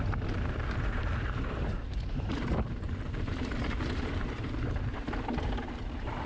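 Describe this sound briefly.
Mountain bike rolling down a dirt trail: a steady rush of wind buffeting the action camera's microphone over the rumble and rattle of tyres and bike on rough ground.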